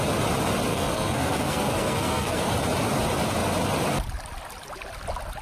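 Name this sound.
stream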